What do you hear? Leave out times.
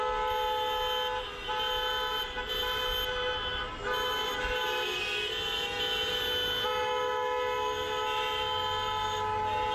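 Several car horns honking at once in long, overlapping blasts that stop and start again and again, from a celebrating car convoy.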